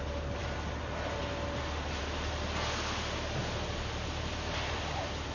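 Concrete mixer truck running: a steady low engine drone under a rushing noise.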